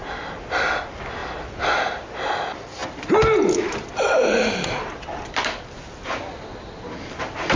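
A man gasping for breath in short heaves, then two louder strained cries that fall in pitch, and a sharp crack near the end.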